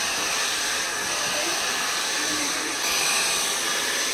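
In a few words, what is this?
hair dryer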